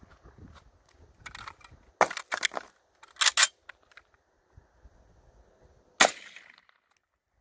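Empty-gun reload of an M1 Carbine: a run of sharp metallic clicks and clacks about two to four seconds in as a fresh magazine is seated and the bolt runs forward. Then, near the end, a single .30 Carbine shot rings out with a short echo.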